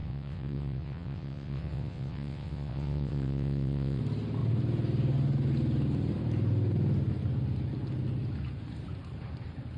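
Water in a cave pool: drops falling onto the surface over a steady, deep rumble of moving water, swelling around the middle.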